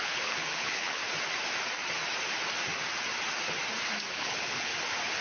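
A steady, even rush of water: heavy rain falling and floodwater flowing fast down a street.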